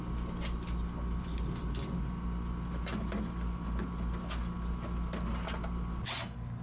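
Light knocks and taps of a metal electrical breaker box being handled and held against a wall, over a steady mechanical hum. A louder knock comes about six seconds in, and then the hum cuts off suddenly.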